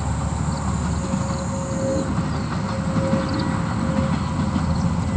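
Two-car TH2100-series diesel railcar train running in the distance, a low steady rumble with a faint drone, growing slightly louder as it approaches.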